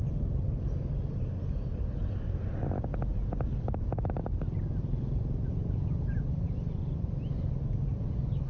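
Wind buffeting the camera microphone outdoors, a steady low rumble, with a short run of quick clicks about three seconds in.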